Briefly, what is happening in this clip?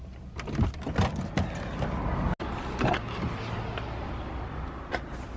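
A pickup truck's doors being opened and a cardboard box handled on the seat: a few sharp knocks and thuds, over a low steady rumble.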